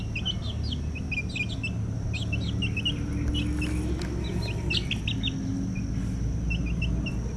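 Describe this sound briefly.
Young chicken chicks peeping.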